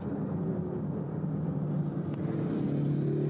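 Steady road and car noise, then a cruiser motorcycle's engine note growing louder about two and a half seconds in as the bike pulls alongside the car to overtake it.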